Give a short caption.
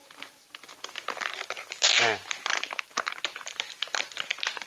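Clear plastic bag of dried root chips crinkling and rustling as it is handled and opened, a dense run of small crackles.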